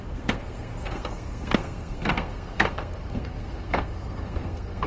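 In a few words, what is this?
footsteps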